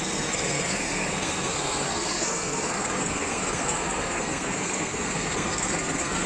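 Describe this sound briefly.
Aircraft engine noise from an aircraft flying past.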